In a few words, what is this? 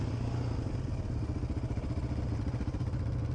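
ATV engine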